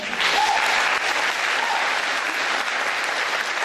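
Audience applauding, starting sharply, building within half a second and then holding steady.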